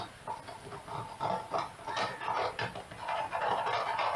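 Pencil scratching on a wood blank in short, irregular strokes, tracing a line around the inside of a bowl ring.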